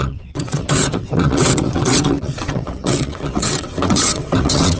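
Socket ratchet clicking in quick runs with short pauses between them as it loosens the bolts holding a window regulator motor inside a car door.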